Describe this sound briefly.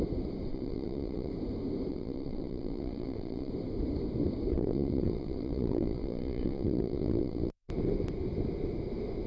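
Roar of a mountain waterfall heard close up, a steady deep rumble of falling water mixed with spray and wind on the microphone.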